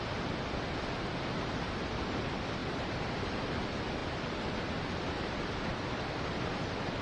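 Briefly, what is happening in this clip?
River rapids below a dam rushing steadily, an even, unbroken roar of moving water.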